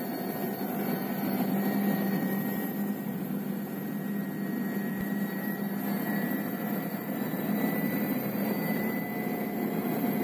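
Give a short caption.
Helicopter's turbine engine running with the aircraft on the ground, a steady whine with several high tones, heard from inside the cabin.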